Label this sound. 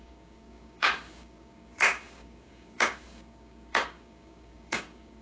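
finger snapping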